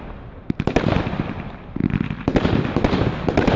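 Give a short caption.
Brothers Grand Slam high-noise firework cakes firing.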